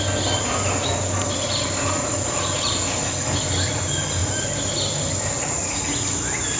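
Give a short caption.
Bird calls, many short chirps, over a steady high insect chirring.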